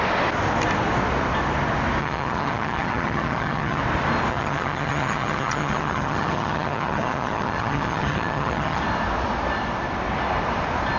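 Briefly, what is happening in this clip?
A CN freight train approaching behind its diesel locomotive, making a steady rumble of engine and rail noise.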